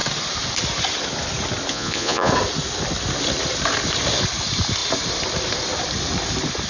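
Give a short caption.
Water poured onto a red-hot iron wheel tyre sizzling and hissing into steam as the tyre is quenched so it shrinks tight onto the wooden wheel.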